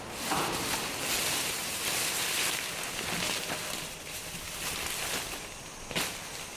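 Leafy branches rustling and crackling as an orangutan handles them in its cage, with a few sharp snaps or clicks, one about half a second in and two more near the end.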